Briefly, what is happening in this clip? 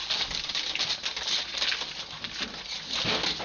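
A litter of three-and-a-half-week-old Labrador retriever puppies squeaking and whining as they wrestle in a heap. Their paws rustle and crackle on newspaper throughout.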